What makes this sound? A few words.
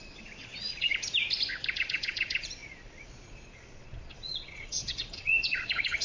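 bird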